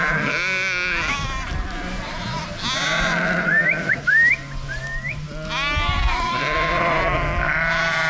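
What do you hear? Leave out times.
Flock of sheep bleating, many overlapping calls one after another.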